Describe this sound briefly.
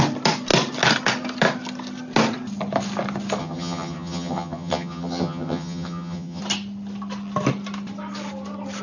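Wire brush scrubbing caked rust and crumbling debris off a rusty sheet-steel mini gas stove in quick scraping strokes, full of sharp clicks and knocks.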